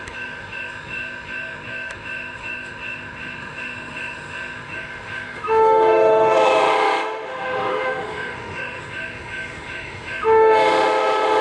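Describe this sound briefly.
An Amtrak P42DC locomotive's air horn sounds about five chord blasts, mostly long with one short, as the train approaches grade crossings.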